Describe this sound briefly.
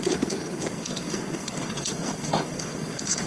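Small clicks and taps of rail parts and a small screwdriver being handled while nuts are fitted and tightened.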